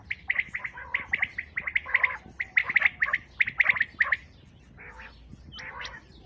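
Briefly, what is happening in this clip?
Many caged quails calling at once.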